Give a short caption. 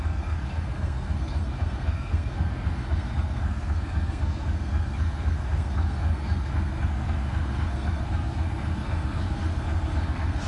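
Pakistan Railways RGE-24 diesel-electric locomotive running at low speed as it hauls a coal train closer: a steady, pulsing low engine thrum that grows slightly louder.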